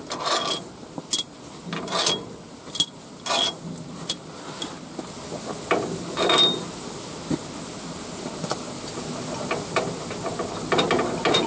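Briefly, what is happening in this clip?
Ratchet wrench clicking as the rocker-arm assembly bolts on a Nissan SD22 diesel's cylinder head are undone.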